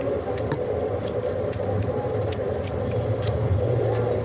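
A dozen or so light, irregular clicks and taps from tiling tools and tile pieces being handled, over a steady low hum.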